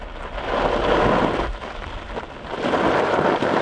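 Loose gravel crunching and crackling on a trail, swelling twice, over a low rumble.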